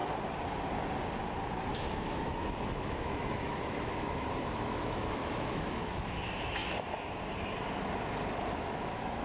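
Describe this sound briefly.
Go-kart engine running at racing speed, heard from the onboard camera.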